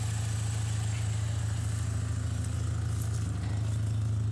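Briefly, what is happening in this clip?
Volkswagen New Beetle's engine idling with a steady low drone.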